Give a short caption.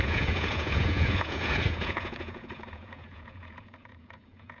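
A train passing directly overhead at track level.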